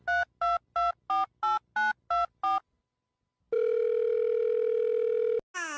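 Touch-tone telephone keypad beeps: about ten quick two-note presses in about three seconds. After a short pause a steady phone tone sounds for about two seconds and cuts off suddenly. A person's wailing voice starts near the end.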